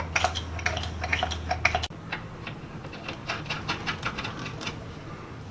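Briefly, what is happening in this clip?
A small fluid pump filling a rear differential with gear oil.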